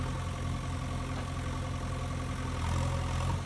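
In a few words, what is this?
engine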